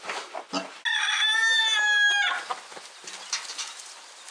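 A rooster crowing once, starting about a second in: one long call, falling slightly in pitch at the end.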